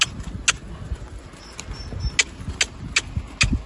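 Horse trotting on grass: sharp clinks from its tack and hooves, one with each stride about every 0.4 s, with a pause near the middle.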